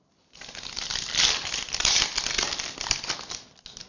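Foil wrapper of a 2021-22 Revolution basketball trading-card pack being torn open and crinkled by hand: a crackly rustling that starts about half a second in, lasts about three seconds, and trails off near the end.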